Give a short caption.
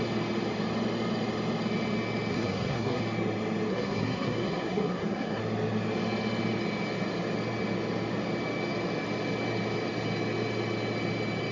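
Kirby Sentria II upright vacuum cleaner running steadily over carpet, picking up dirt, sand and cat hair.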